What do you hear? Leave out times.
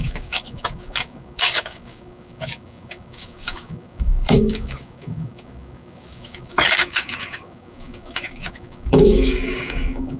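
Trading cards and hard plastic top loaders being handled on a tabletop: scattered short plastic rustles and sliding, with a few sharp taps as a top loader is set down.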